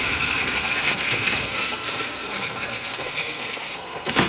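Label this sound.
toy train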